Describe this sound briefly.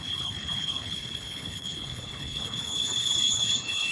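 Double-stack container train rolling by on a curve: a steady rumble of wheels on rail with high-pitched wheel squeal, several held tones that change pitch as the cars pass.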